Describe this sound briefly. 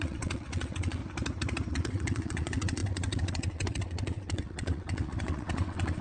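Evo Sportster V-twin, an 883 bottom end with a 1275cc Hammer big-bore top end, idling steadily through open 1 3/4-inch drag pipes.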